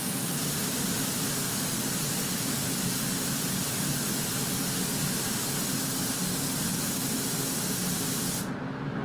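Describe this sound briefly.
Compressed-air gravity-feed spray gun firing one continuous, unobstructed jet of atomised spray.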